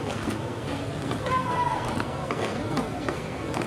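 A squad marching in step on asphalt, shoes striking the ground in repeated footfalls, over the chatter of a crowd of voices.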